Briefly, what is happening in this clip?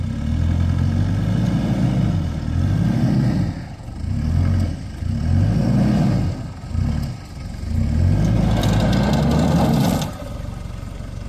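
Mitsubishi Triton ute's engine revving in repeated surges as it climbs over sand mounds.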